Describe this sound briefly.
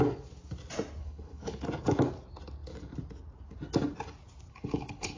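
Light, irregular metallic taps and clicks of a screwdriver on a cast piston as a seized piston ring is worked out of its carbon-fouled groove, a handful of sharp ticks spread out with quiet gaps between them.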